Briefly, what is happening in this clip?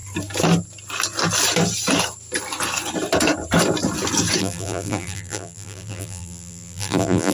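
Hands rubbing and handling fresh whole tilapia on a plastic plate: irregular wet scraping and clicking as the scaly fish slide against each other and the plate.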